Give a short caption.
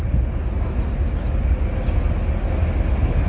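An electric locomotive-hauled train of Intercity coaches rolling past at low speed.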